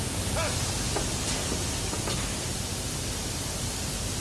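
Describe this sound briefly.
Grain pouring in a steady stream from a storage hopper onto a man lying beneath it: a continuous, even rushing hiss.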